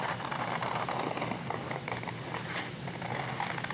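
Scissors cutting through white printer paper along a traced circle: a continuous run of crisp, crackly snips with the sheet rustling as it is turned.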